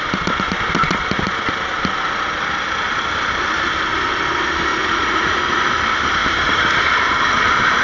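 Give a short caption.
Sodi SR4 rental kart's engine running at racing speed, its note rising and falling through the corners, heard from on board the kart.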